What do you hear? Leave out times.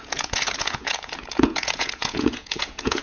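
Plastic candy wrapper being crinkled and handled close to the microphone: a dense run of crackles.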